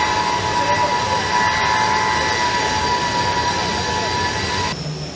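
Jet engines of a four-engine Ilyushin Il-76 transport running on the ground: steady engine noise with a high, even whine. About four and a half seconds in it cuts off abruptly to a quieter, lower hum.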